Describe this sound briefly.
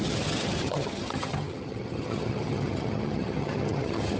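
Water spray splashing over wet surfaces, a steady hiss broken by a few clicks and knocks.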